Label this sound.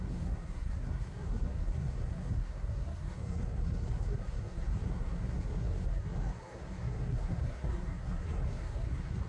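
vehicle road noise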